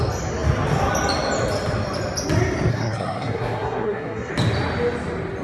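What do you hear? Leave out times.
Basketball game on a hardwood gym court: a ball bouncing, with players' voices, echoing in the large hall.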